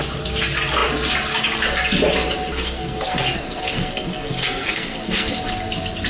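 Water running steadily into a flooded underground tunnel, a continuous trickling and splashing flow.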